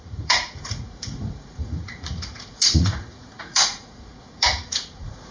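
A hand ratchet clicks as it tightens the engine's front-cover bolts: about five short, sharp clicks at uneven spacing, the loudest about two and a half seconds in.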